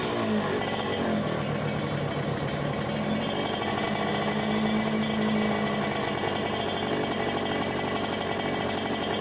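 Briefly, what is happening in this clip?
Yamaha TZM 150's two-stroke single-cylinder engine running at its first start after ten years laid up.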